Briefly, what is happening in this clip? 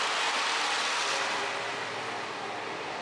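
Mizushima Rinkai Railway MRT300 diesel railcar pulling away.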